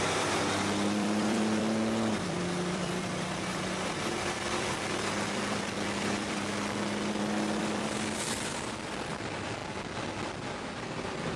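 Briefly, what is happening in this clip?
GMC Syclone's turbocharged 4.3-litre V6 heard from inside the cab, running hard on track, its note stepping and sliding up and down in pitch over a steady rush of wind and road noise.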